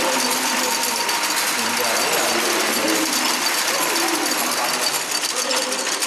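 Old hand-turned cord-braiding machine running, its bobbin carriers and gears clattering in a fast, steady run of clicks as they circle their tracks.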